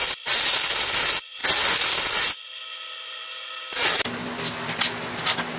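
Carbide hollowing tool cutting inside a spinning oak bowl on a lathe: a steady hissing scrape that breaks off abruptly twice and stops about two and a half seconds in. After a brief near silence, a low steady hum with a few sharp metallic clicks as a hollowing rig's arm is handled.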